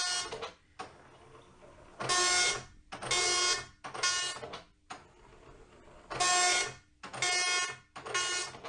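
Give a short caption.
Commodore MPS 803 dot-matrix printer printing a graphic.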